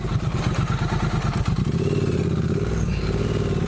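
Triumph Street Twin's 900 cc parallel-twin engine running at low revs while the bike is ridden slowly over grass and a dirt path, its firing pulses steady throughout.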